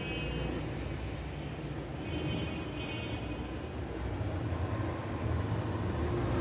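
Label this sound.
marker pen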